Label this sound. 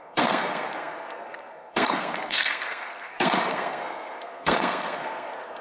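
pistol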